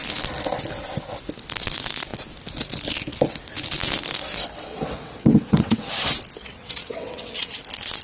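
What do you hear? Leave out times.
Small magnets handled close to the microphone for ASMR, clicking and scraping against each other in irregular crackly bursts.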